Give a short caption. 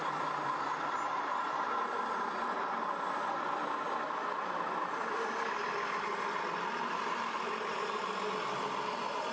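Engine sound from the loudspeaker sound module of a radio-controlled Mercedes-Benz tipper truck model, imitating a running diesel truck, over the steady din of a busy hall.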